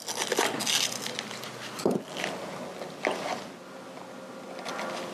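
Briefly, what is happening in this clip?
Masking being picked and peeled off a freshly painted motorcycle brake master cylinder.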